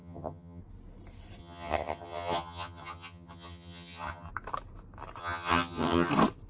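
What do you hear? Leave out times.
A plastic yogurt tub being opened, its lid and inner seal pulled off.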